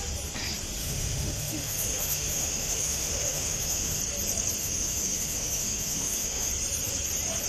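Crickets chirping steadily at night: a faint, high, pulsing trill, joined about one and a half seconds in by a higher chirp that repeats a few times a second.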